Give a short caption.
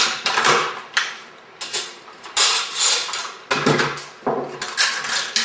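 AR-15 rifle being field stripped by hand.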